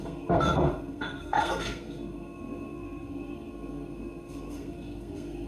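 A tin can and a utensil knocking and clinking against a bowl while fish is picked out of the can: a pair of knocks about half a second in and a lighter one shortly after. A faint steady hum runs underneath.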